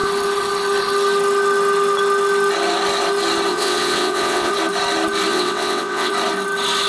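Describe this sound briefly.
Electric wood lathe running with a steady motor hum while a turning gouge cuts the spinning wooden bowl blank. The scraping hiss of the cut swells and eases as the tool is worked.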